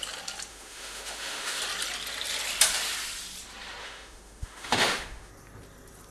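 Dry penne pasta poured into an aluminium pan of water, the pieces splashing and rattling against the pan for about three and a half seconds, with one more short clatter about five seconds in.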